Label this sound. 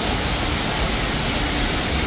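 ambient noise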